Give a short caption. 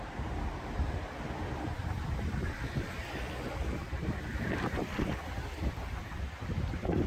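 Wind buffeting the microphone outdoors: an uneven low rumble that rises and falls in gusts.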